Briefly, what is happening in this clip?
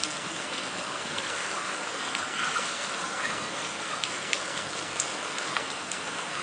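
Heavy rain falling on a paved lane: a steady hiss of rain, with scattered sharper drop hits.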